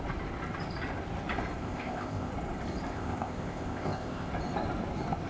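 Articulated street tram passing close by, its wheels running on the rails with a steady rumble and a few sharp clicks over the track, growing a little louder toward the end.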